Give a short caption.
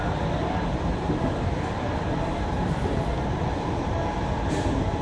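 Express passenger train pulling slowly out of a station, heard from aboard the coach: a steady rumble of wheels rolling on rail.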